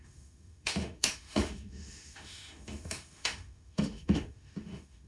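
Handling noise from tying thread around a bundle of cord on a tabletop: a series of about eight short, irregular knocks and rustles.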